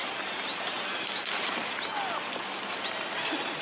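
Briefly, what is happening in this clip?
Forest ambience.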